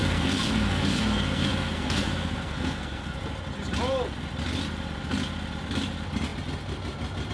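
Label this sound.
ATV engine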